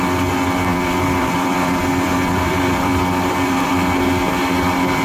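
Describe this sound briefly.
Water-jet outboard motor of a RIB boat running steadily at planing speed, with a constant engine note over a steady rush of wind and water.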